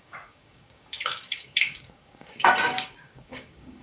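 Short wet squelches and slaps as raw barari fish pieces, coated in turmeric and salt, are turned over by hand in a steel plate. Near the end hot oil in an iron kadhai starts a steady sizzle.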